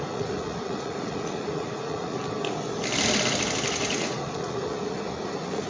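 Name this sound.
sewing machine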